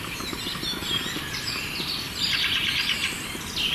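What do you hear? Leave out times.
Wild songbirds singing in a spring woodland: short chirps, downward-sliding whistles and quick trills from several birds.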